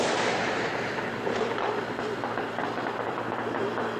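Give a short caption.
Heavy automatic gunfire across a city: long bursts of fire.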